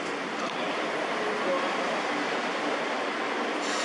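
Steady ambient noise of a parking garage, a hiss and hum with faint traces of voices, starting abruptly and broken by one sharp click a little under half a second in.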